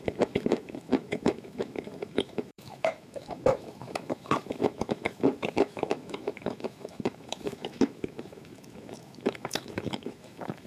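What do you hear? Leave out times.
A person biting and chewing dry chunks of edible clay.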